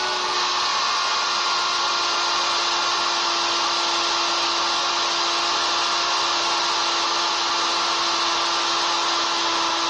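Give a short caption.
Mitre saw's brushed electric motor, its cooling fan smashed and bearing damaged, switched on and spinning up to a loud steady whine.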